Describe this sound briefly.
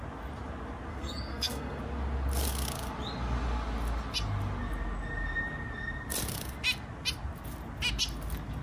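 Caged zebra finches giving short calls many times at irregular intervals, over a low steady rumble.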